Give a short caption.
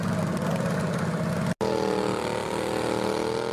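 Garden tractor engine running steadily at a fairly constant pitch.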